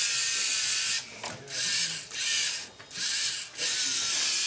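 LEGO Mindstorms NXT robot's geared servo motors whirring in about five separate runs, the first the longest, as the robot turns and realigns itself against the maze walls at a cell.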